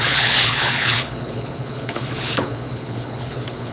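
A tool scraping and wiping leftover buttercream off the edge of a cake board: a rough rubbing noise that stops a little over a second in, then only faint handling sounds.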